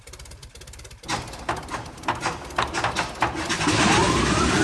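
Engine noise with crackling clicks, building up and rising in pitch, loudest over the last second.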